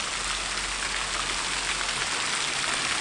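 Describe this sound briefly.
Steady watery hiss with many small irregular ticks, growing slowly louder.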